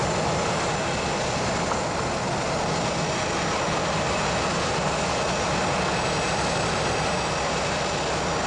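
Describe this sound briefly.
Airbus A319-100 jet airliner's engines running at taxi power as it rolls across the apron.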